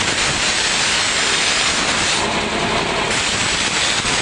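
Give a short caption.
A steel chaff-cutter blade being ground on a motor-driven grinding wheel, a loud, steady grinding hiss.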